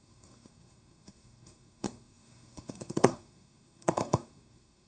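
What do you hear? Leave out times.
Fingertips tapping and scraping on the cardboard lid of an iPhone 6 box.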